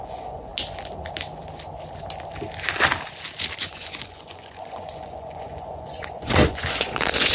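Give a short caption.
Hands kneading, squeezing and stretching glossy slime, giving sticky crackling and popping of trapped air in irregular runs.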